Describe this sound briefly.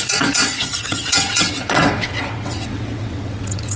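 Wire whisk clinking and scraping against a stainless steel saucepan while thick cornstarch-and-water glue paste is whisked, thinned with a little water toward the right thickness.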